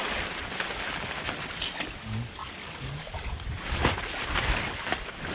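Water splashing and sloshing in irregular bursts as a drag net is hauled through the shallow water of a flooded field.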